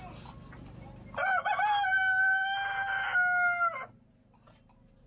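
A rooster crowing once, loud: one long call of about two and a half seconds, wavering at the start, then held and dropping slightly in pitch at the end.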